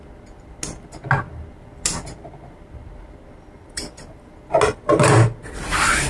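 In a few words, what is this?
sewing machine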